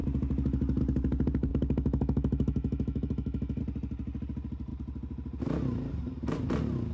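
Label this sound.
motorcycle engine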